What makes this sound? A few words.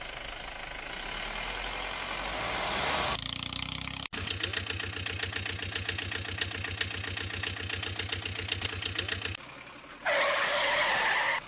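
truck engine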